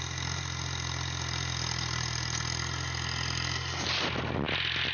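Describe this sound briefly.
Al-Ghazi Fiat 480 tractor's three-cylinder diesel engine running steadily under load while pulling a plough through the soil. It grows steadily louder as the tractor approaches.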